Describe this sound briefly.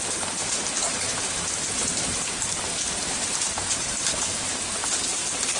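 Steady rain falling on a gravel path, an even hiss with no let-up.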